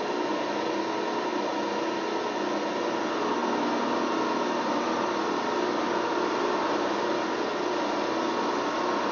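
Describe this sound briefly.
Milling machine running an indexable carbide face mill across a 12L14 steel muzzle brake, milling off a flat face.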